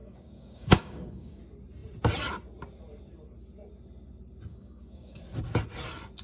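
Homemade kitchen knife with a blade made from an old saw blade slicing through a lemon and striking the board. A sharp knock about a second in, a short scrape a second later, and a few more knocks and scrapes near the end.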